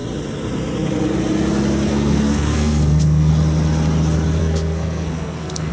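Ferrari 360 Modena's flat-plane V8 running at low speed as the car drives slowly past, its exhaust note swelling to its loudest about halfway through and then fading.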